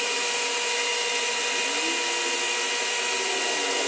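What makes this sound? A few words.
metal lathe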